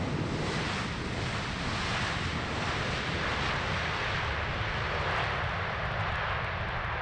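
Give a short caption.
Boeing 747-400 freighter landing on a wet runway.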